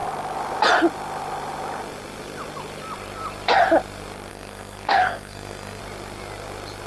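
A sick, feverish child coughing three times in short, harsh bursts: two about three seconds apart, then a third a second and a half later.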